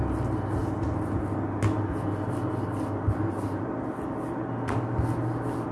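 Wooden rolling pin rolling out a stuffed puri on a marble rolling board, with three sharp knocks of wood on stone, over a steady low hum.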